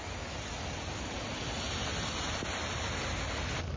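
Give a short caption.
Heavy rain pouring down onto a paved road.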